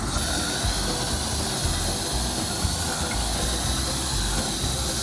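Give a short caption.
Propane flame of a Boring Company Not-a-Flamethrower, a steady jet of fire playing over a steak to sear it.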